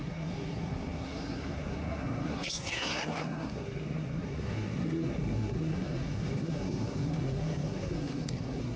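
A steady low hum, like a motor running, with one short, loud rushing burst about two and a half seconds in.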